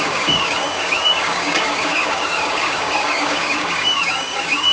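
LulzBot TAZ 3D printer running a print: its stepper motors whine in quick runs of short notes that rise and fall in pitch as the print head moves back and forth.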